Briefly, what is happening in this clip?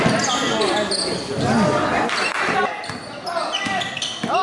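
Basketball game play in a gymnasium: a ball bouncing on the hardwood court amid players' and spectators' voices calling out, echoing in the large hall.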